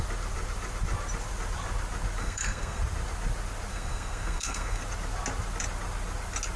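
A knife and a ceramic plate tapping against a metal pan while set jelly is cut and lifted out: about six short, light clicks in the second half, over a steady low rumble.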